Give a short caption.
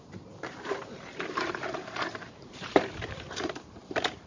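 Handling noises from a plastic bucket and plastic bag: irregular rustling and light clicks.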